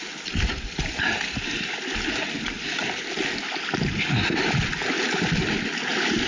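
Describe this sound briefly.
Mountain bike ride noise from a GoPro on a backpack strap.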